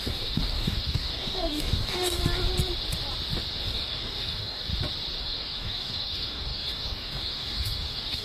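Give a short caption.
Footsteps of a person walking across grass and onto gravel, with irregular thumps and rumble from a hand-held phone microphone.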